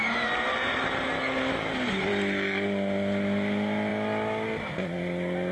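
Turbocharged Toyota Celica GT4 rally car on a gravel stage: a noisy pass at speed, then the engine holds a steady high note as the car pulls away down the track. The sound cuts out abruptly for a moment near the end.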